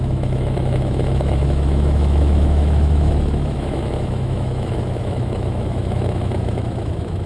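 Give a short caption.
Cessna 175's piston engine and propeller running at low taxi power, heard from inside the cabin as a steady drone.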